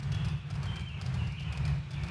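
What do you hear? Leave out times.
Ceiling fan running.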